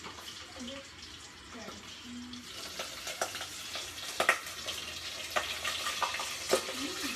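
Steady bubbling hiss of a pot of water on a gas stove, growing louder and brighter about two and a half seconds in, with a few sharp metal clinks from the pot and its lid.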